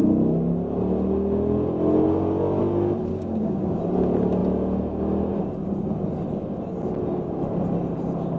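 Dodge Ram SRT-10's 8.3-litre V10 heard from inside the cab, accelerating with its pitch rising. About three seconds in the pitch drops back and climbs again, then settles to a steady cruise.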